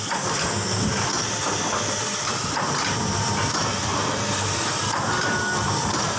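Automatic soap-wrapping machine running: a steady mechanical clatter of repeated clicks and knocks with a hiss underneath.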